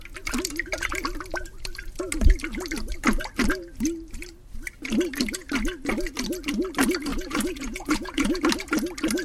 Sound effects > Objects / House appliances
Shaking a Mason Jar with Water and Lid
Shaking a mason jar with a lid filled halfway with water. Makes a sort of sloshy pinging sound. Recorded using a Zoom H1essential recorder
jar, kitchen, lid, shaking, water